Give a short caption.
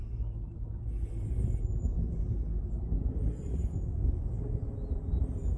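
Cable car cabin travelling along its haul rope: a steady low rumble and hum.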